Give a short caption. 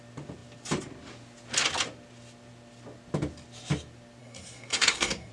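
Toner cartridge and drum units of a Brother color laser printer being slid out of the printer and set down on a table: a series of plastic clunks and scraping slides, about six in all, over a faint steady hum.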